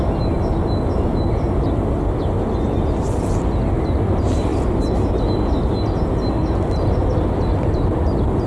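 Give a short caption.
Steady low rumble of a slow freight train rolling away in the distance, with birds calling over the outdoor background.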